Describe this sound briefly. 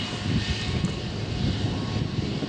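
Claas Jaguar forage harvester running steadily under load while chopping rye, its engine and chopping drum giving a continuous drone with steady high-pitched tones, mixed with the JCB Fastrac tractor driving alongside with its trailer.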